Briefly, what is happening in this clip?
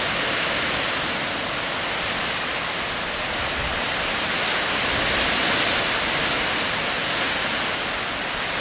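A steady rushing hiss of outdoor background noise with no distinct events.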